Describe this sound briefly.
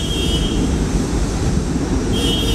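NYC Subway R62A 7 train pulling out of an elevated station, a steady running rumble of wheels on rail.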